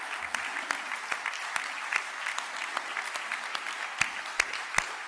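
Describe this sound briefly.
Audience applauding steadily, with a few louder single claps close to the microphone standing out.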